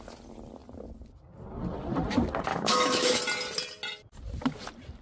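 A heavy ball smashes a large clear glass water jug: a crash of breaking glass with ringing shards about three seconds in. About two seconds later comes a single sharp, loud impact.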